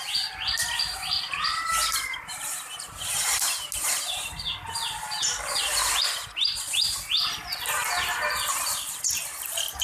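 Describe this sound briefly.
Young chicks peeping continuously: many short, high calls in quick runs, each falling in pitch.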